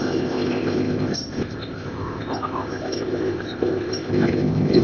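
Busy street noise: traffic and indistinct voices, with a brief dip about one and a half seconds in.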